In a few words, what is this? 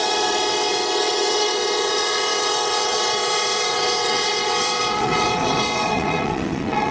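train horn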